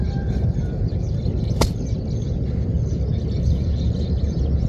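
Low, steady rumbling outdoor background noise with a single sharp click a little under two seconds in.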